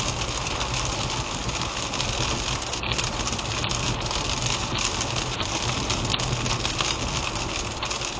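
Steady car cabin noise on a wet road at about 50 mph: tyre hiss and road drone, with rain on the windshield.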